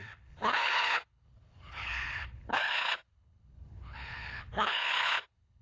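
Macaws squawking back and forth: five harsh, raspy calls about a second apart, quieter ones alternating with louder ones, the contact calls of a flying bird and its flock mate.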